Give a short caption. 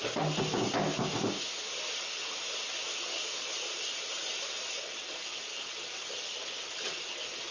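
A steady hiss.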